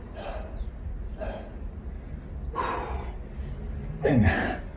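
A man breathing hard between exercise sets: a few audible breaths and exhales, the loudest about four seconds in, ending in a falling sigh.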